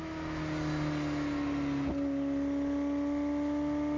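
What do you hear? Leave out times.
McLaren 750S twin-turbocharged 4.0-litre V8 running under way, loud throughout. Its pitch swells and falls, jumping suddenly several times as the gearbox changes gear.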